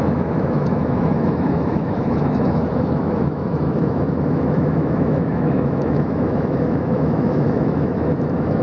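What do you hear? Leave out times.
Jet airliner in flight heard from inside the cabin: the steady roar of the engines and rushing air, with a steady hum running through it.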